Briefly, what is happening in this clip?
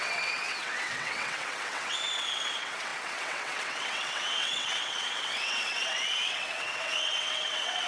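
Large concert-hall audience giving a standing ovation: dense, steady applause with repeated rising whistles and shouted cheers over it.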